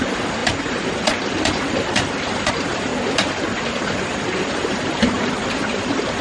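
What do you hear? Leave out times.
Sharp knocks on green bamboo as a crosspiece is driven into a leg joint of a bamboo table frame.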